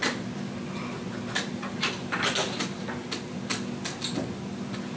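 Dry-erase marker on a whiteboard: irregular taps and short scratchy strokes as lines are drawn, over a faint steady hum.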